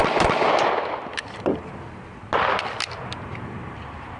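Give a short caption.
9mm pistols fired in double taps.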